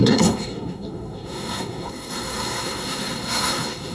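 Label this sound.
dishes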